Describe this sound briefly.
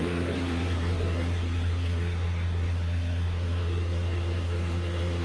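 Cabin noise of a DHC-6 Twin Otter in flight.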